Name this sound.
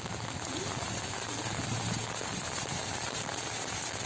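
rain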